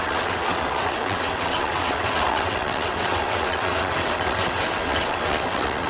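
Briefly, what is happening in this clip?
Freight train cars rolling past, a steady rumble with the wheels clicking over the rail joints.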